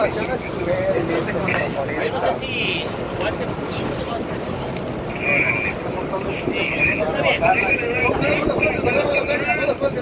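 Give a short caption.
A boat's engine runs under wind buffeting the microphone, with indistinct voices talking on deck.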